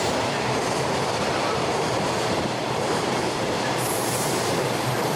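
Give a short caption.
Freight train of container wagons passing at speed along a station platform: a continuous loud roar and rattle of wheels on rail, with brief high-pitched wheel squeals several times.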